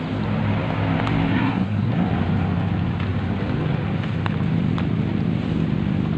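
Steady rain hiss over a low steady rumble, with a few sharp clicks scattered through.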